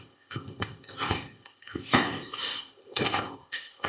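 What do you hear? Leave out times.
Irregular knocks and clinks of stainless steel bowls and utensils being handled on a kitchen counter, with a faint steady hum underneath.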